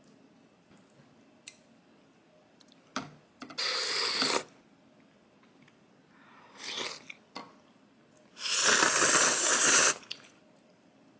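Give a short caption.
Eating spicy ramen: several long slurps of noodles.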